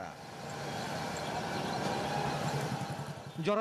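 Street traffic noise: vehicle engines running, a steady mix of pitched engine hum over a haze of road noise that slowly grows louder.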